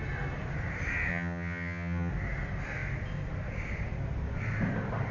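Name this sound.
bird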